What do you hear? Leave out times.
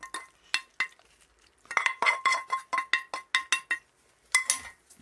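Wooden spatula stirring and scraping saucy fried pork around a frying pan, with knocks and clinks against the pan.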